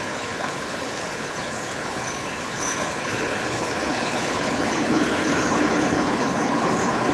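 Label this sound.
traffic rumble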